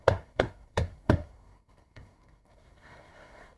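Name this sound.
handling sounds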